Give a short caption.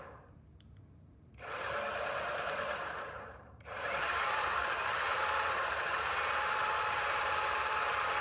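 Electric skateboard's dual drive motors and wheels spinning at high speed under remote throttle: a loud, steady motor whir.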